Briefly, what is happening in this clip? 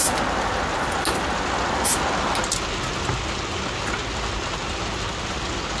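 Short spurts of spray paint hissing from an MTN 94 aerosol can, about twenty of them, over steady rain.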